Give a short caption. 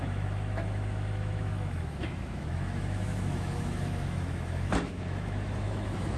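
Mitsubishi ME30 mini excavator's diesel engine running under hydraulic load as the boom and arm move, its note shifting with the load.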